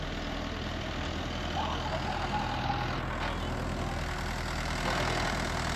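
Heavy vehicle's engine idling steadily with a low, even hum.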